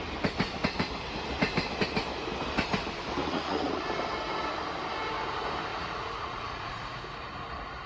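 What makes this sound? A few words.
train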